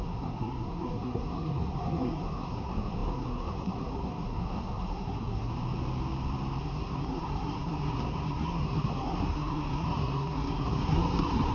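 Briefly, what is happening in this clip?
Off-road SUV's engine revving as it crawls up a steep rocky slope.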